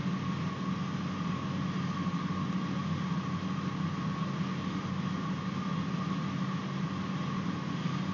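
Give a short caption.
Steady background hum and hiss, a low hum with a fainter, higher steady tone above it, unchanging throughout with no distinct events.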